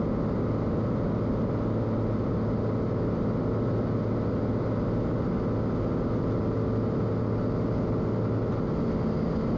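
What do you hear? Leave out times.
Cessna T206H Turbo Stationair's turbocharged six-cylinder engine and propeller droning steadily, heard inside the cabin on approach.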